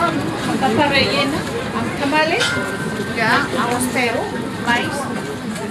Broadwalk Dresden, Niemcy - (451) BI Christmas fair
Binaural recording of a walk through Christmas's fair stand.
Sony PCM-D100, Soundman OKM
Sachsen, Deutschland, 3 December, 15:31